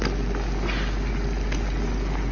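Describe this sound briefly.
Saucepan of seaweed soup boiling on a gas stove.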